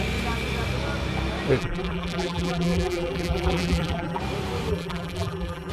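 Street background noise: a motor vehicle engine running steadily, with indistinct voices and a short clink about one and a half seconds in.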